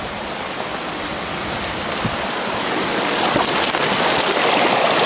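Small rocky brook rushing and splashing over stones, growing steadily louder as it is heard close up at the water's surface.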